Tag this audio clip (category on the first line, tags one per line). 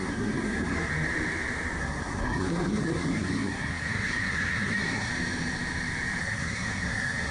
Soundscapes > Nature
alice-holt-forest
field-recording
modified-soundscape
natural-soundscape
nature
raspberry-pi
soundscape